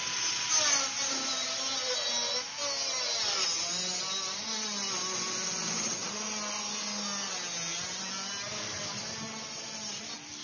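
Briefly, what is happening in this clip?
Angle grinder cutting through sheet-metal tin roofing.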